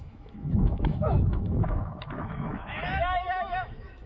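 Wind rumbling on the microphone, then near the end one long, wavering, high-pitched shout that lasts about a second.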